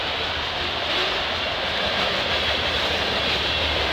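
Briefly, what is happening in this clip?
Mixed freight train cars, covered hoppers and autoracks, rolling past: a steady rumble and rush of steel wheels on the rails.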